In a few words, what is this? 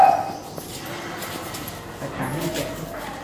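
dog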